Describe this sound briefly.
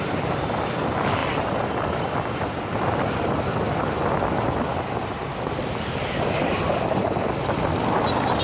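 Dense motor-scooter and car traffic heard from a moving motorbike: a steady mix of small engines and road noise.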